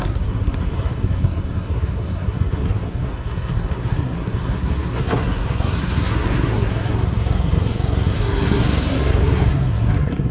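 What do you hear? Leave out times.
Honda XRM 125 Fi's single-cylinder four-stroke engine running steadily as the motorcycle is ridden downhill over a rough dirt and gravel road, with tyre and road noise and wind on the microphone.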